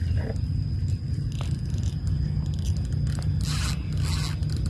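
Low, steady wind rumble on the microphone at the lake edge, with a short rasping scrape about three and a half seconds in.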